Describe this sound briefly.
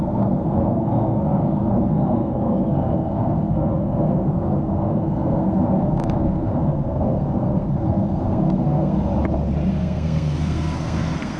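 Steady, loud road noise of a bicycle ride on a mounted camera: wind and tyre rumble on pavement.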